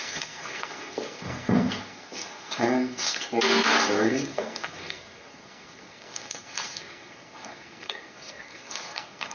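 Arrows being handled at a target, pulled out and clicking and clattering against each other, with a low thump about one and a half seconds in. A man's voice sounds briefly in the middle without clear words.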